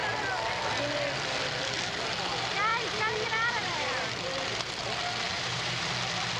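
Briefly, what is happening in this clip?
Demolition derby cars' engines running in a steady drone, under the talk and shouts of a grandstand crowd.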